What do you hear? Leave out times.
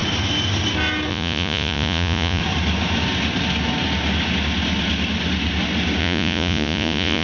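A freight train's diesel locomotives and a long string of boxcars and tank cars rolling past close by, a steady loud rumble and rail noise.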